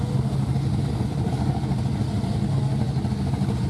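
Fountain powerboat's engines idling loudly and steadily at the dock, the sound sitting low in pitch.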